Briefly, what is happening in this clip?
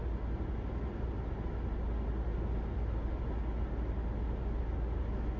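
Car cruising at highway speed: a steady rumble of tyre and road noise with engine hum.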